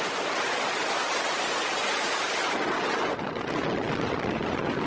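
Wind rushing and buffeting over a phone's microphone held out the window of a moving car, mixed with road noise. A little over halfway through, the rush dips briefly, then turns lower and rougher.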